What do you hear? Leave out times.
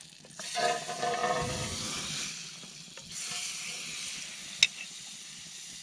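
Campfire cooking with a metal camp pot.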